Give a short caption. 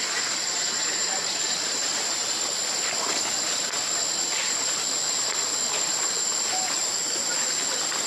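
Steady, high-pitched insect chorus droning without a break.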